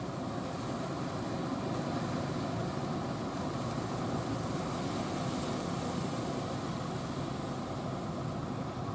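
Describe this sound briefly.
Outboard engines of wooden outrigger fishing boats running steadily as the boats push through breaking surf, mixed with the rush of the waves.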